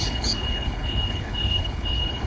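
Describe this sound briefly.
Door-closing warning beeps of a Queensland Rail electric suburban train.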